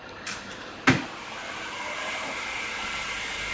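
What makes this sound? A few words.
blower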